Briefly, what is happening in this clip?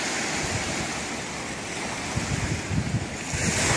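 Small ocean waves breaking and washing up a sandy beach against rock.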